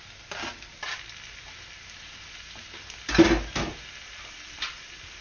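A spatula scraping chopped tomato off a plastic cutting board into a non-stick frying pan, heard as a few short scrapes. The loudest is a knock a little after two and a half seconds in.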